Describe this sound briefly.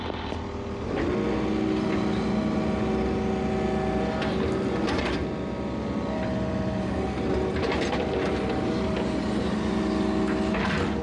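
Yanmar hydraulic excavator's diesel engine running steadily under digging load.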